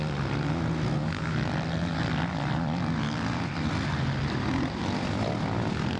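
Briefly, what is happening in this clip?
MX1-class motocross bikes racing, their engines revving up and falling back over and over as the riders accelerate, shift and pass close by, with other bikes' engines running behind.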